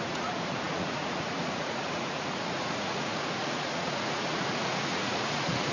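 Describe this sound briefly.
Steady rushing hiss of brown floodwater flowing across a flooded street.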